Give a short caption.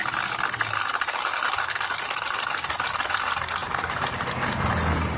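Electric RC car's motor and gears running as it drives its plow over packed snow and ice: a steady whine with rattling, getting gradually quieter as the car moves away.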